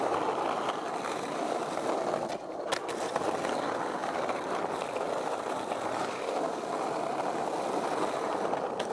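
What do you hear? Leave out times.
Skateboard wheels rolling steadily over rough asphalt, a continuous roar, with a few sharp clacks of the board here and there.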